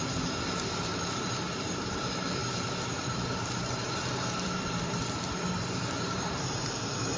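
Butter sizzling quietly as it melts and foams in a small rectangular tamagoyaki pan, a steady fine crackle without breaks.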